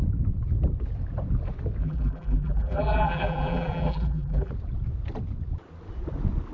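Wind buffeting the camera microphone, a steady low rumble. About three seconds in, a brief sound with a clear pitch is followed by about a second of hiss.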